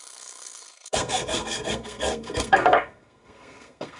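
Hand hacksaw cutting through a 4140 steel rod held in a lathe chuck, the blade scraping steadily with a high ringing. About a second in it gives way to about two seconds of louder, irregular clattering and rubbing, with a single knock near the end.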